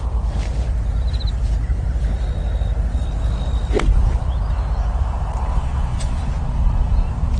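A single crisp click of a golf iron striking a ball on a slow half swing, about three and a half seconds in, over a steady low background rumble.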